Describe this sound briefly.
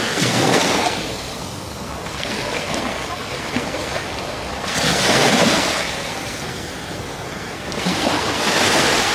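Small sea waves washing onto a shell-strewn sand beach.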